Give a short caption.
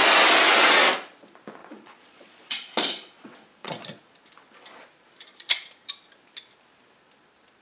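Hammer striking a flat metal bar clamped in a bench vise, bending it.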